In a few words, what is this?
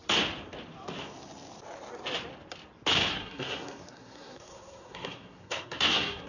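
skateboard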